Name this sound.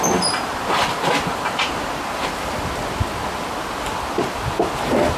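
wooden truss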